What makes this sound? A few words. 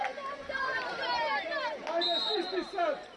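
voices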